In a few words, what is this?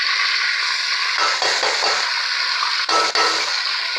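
frying food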